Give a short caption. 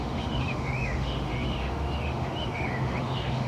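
Songbirds chirping and trilling almost continuously, several overlapping, over a steady outdoor background rush and a faint low hum.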